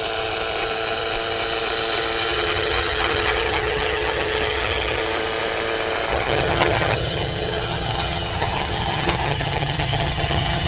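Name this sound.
model train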